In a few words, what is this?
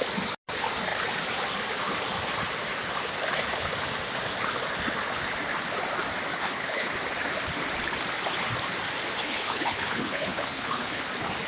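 river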